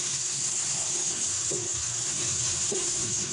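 Steady hiss and low hum, with two brief soft sounds about one and a half and two and a half seconds in as a hand presses risen bread dough down in a stainless steel bowl to push the gas out.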